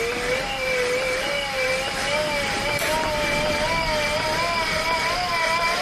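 Electric motor of a Hismith Table Top 2.0 Pro sex machine running an app preset pattern. Its whine wavers up and down and slowly rises in pitch as the thrusting speeds up. There is one sharp click about two and a half seconds in.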